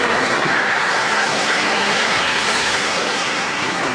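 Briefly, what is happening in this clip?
A LEO Express electric multiple unit pulling out of the station.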